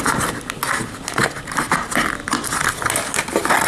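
Packaging being handled: irregular crinkling and rustling with many small clicks and taps.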